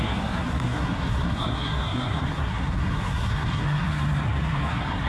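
Steady outdoor background noise with a low rumble, and a faint low hum appearing about three and a half seconds in.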